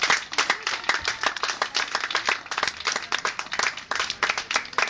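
A small group of people clapping, many overlapping claps at an irregular pace.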